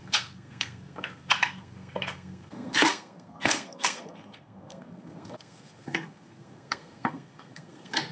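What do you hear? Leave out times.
Scattered sharp clicks and knocks of wood and metal as a slatted wooden table is handled and fixed to a metal glider-chair frame.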